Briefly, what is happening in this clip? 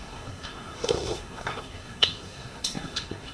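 A few faint sharp clicks of a spoon, with soft mouth sounds between them as the borscht is tasted.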